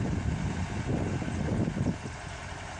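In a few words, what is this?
motor grader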